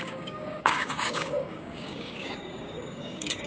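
A few short, quiet crisp rustles and scrapes of food being served onto a banana leaf: fried puris set down and a steel spoon of potato curry, the loudest about half a second in and two more near the end.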